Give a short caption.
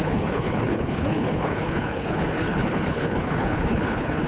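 Kawasaki Z900RS inline-four engine running steadily at highway cruising speed, with wind rushing over the helmet-mounted microphone.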